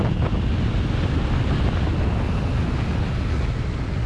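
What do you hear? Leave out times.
Wind rushing over the microphone during fast movement close to the ground.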